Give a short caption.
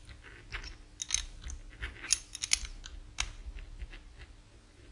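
Small metal clicks and taps as a nut is threaded onto a throttle potentiometer's shaft over its washers and tightened with a small open-ended spanner.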